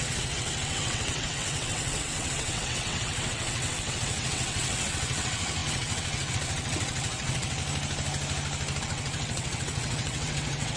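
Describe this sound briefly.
Sawmill band saw running and cutting lengthwise through a log.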